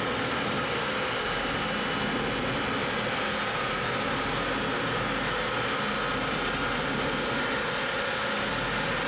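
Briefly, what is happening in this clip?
FPEC vacuum paddle blender running empty on a test run, its paddle shafts turning in the stainless steel trough: a loud, steady mechanical drone with a few faint steady tones over it.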